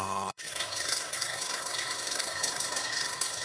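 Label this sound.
vacuum pump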